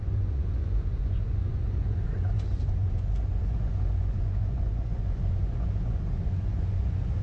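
Steady low rumble heard inside a jet's flight deck during the landing rollout: engine and runway noise as the aircraft decelerates on the ground. A few faint ticks come about three seconds in.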